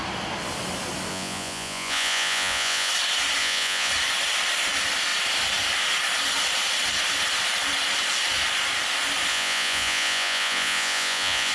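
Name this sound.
steam locomotive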